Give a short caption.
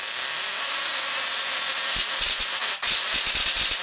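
Small spark-gap Tesla coil running: a loud harsh buzzing hiss with a steady high whine, starting abruptly.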